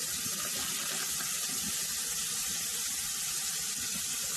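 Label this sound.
sizzling meat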